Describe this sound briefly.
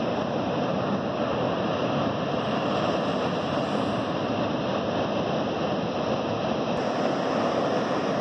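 Steady rushing noise of ocean surf on a sandy beach.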